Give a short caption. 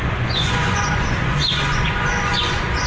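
Small birds chirping steadily, many short quick calls overlapping, over a low steady background noise.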